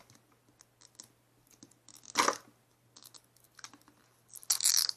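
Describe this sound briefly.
Plastic Mini Brands capsule ball handled while its sticker seal is peeled off: a few light clicks and taps on the plastic.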